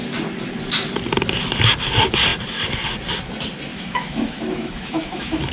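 Seven-week-old poodle puppies playing: a flurry of small high squeaks and yips with scuffling clicks in the first half, then only a few scattered ones.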